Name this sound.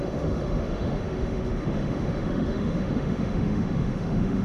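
jet engine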